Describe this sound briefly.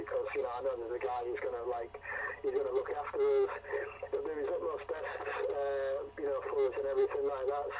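Continuous speech with a narrow, phone-like sound.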